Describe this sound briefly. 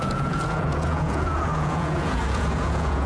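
Emergency vehicle siren wailing.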